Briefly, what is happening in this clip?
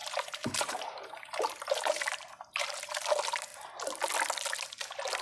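Hands squeezing and kneading a watery marble-powder slurry.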